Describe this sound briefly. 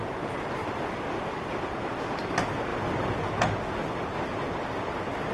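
Steady hiss with a handful of sharp, irregular clicks as a pointed lathe tool is run in and back through a steel backing plate's bore, cutting a keyway slot a few thousandths per pass with the spindle locked.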